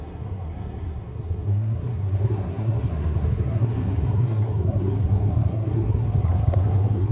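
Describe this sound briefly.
Cummins ISL9 inline-six diesel engine of a NABI 40-SFW transit bus running under way, heard from inside the bus.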